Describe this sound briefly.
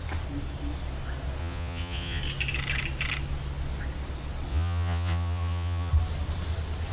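Outdoor ambience of insects trilling steadily in a high-pitched whine.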